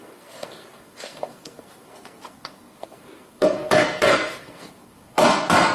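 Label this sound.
hammer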